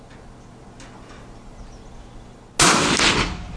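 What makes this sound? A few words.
rifle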